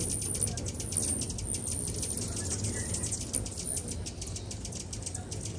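Many hummingbirds at feeders chattering and chipping: a fast, steady run of high ticks, with a low hum underneath.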